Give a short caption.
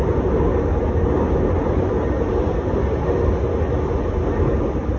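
Inside an RER D commuter train carriage running at speed: steady rumble and rattle of the wheels on the rails and the carriage.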